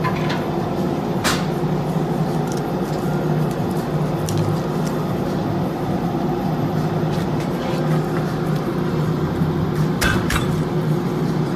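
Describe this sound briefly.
Steady low hum with scattered sharp clicks and knocks from a kitchen knife working into a whole amberjack behind the gills on a cutting board.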